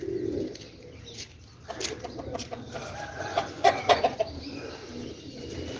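Domestic pigeons cooing faintly, with scattered light clicks.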